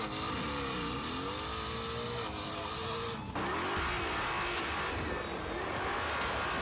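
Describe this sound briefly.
Mercedes-AMG GT S's twin-turbo V8 accelerating hard with traction control off.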